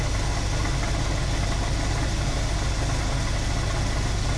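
Car engine idling steadily, heard from inside the cabin as an even low rumble.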